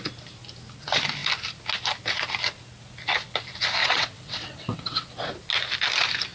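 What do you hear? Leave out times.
Thin clear plastic bag crinkling in irregular bursts as hands handle it.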